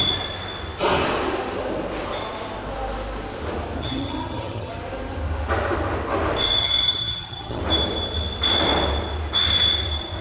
Berlin, Urbanstr., Nachbarschaftshaus - entry hall
entry hall ambiance
Berlin, Germany